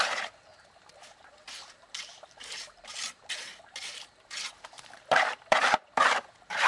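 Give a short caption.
Trowel scraping and smoothing wet cement over a slab, in quick strokes.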